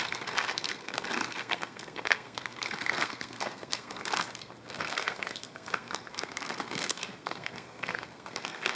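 Thin clear plastic bag crinkling as it is handled and opened, a continuous run of irregular crackles.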